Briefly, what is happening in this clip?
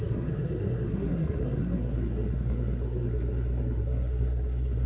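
Diesel engine and road rumble of a MAZ-226 midibus under way, heard from inside the passenger cabin. The engine note climbs slowly as the bus pulls.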